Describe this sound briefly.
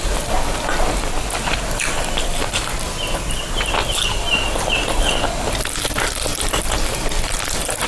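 A person chewing and smacking their lips close to a clip-on microphone, eating rice and fried fish by hand, with fingers squishing and mixing rice on a plate. The sound is a string of irregular wet clicks and smacks.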